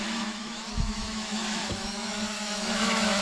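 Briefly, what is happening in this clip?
Quadcopter drone's propellers and motors whining steadily as it flies close by.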